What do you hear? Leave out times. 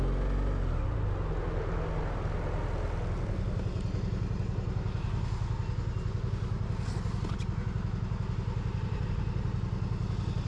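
Motorcycle engine running under way.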